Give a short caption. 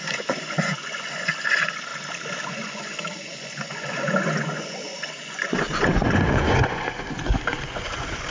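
Underwater sound of a suction gold dredge at work: a steady hum from the dredge's engine and pump carried through the water, with stones and gravel clicking and knocking.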